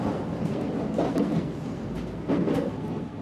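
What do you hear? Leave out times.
Kintetsu Ikoma Line electric train running between stations, heard inside the cab.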